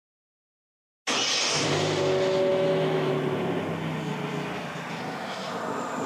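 Vauxhall Corsa's Ecotec engine starting about half a second in and settling into a steady idle, easing off slightly as it runs, on its first start after fresh oil and a refitted exhaust.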